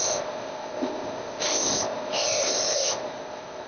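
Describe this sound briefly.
Aerosol cleaner sprayed in five short hissing bursts.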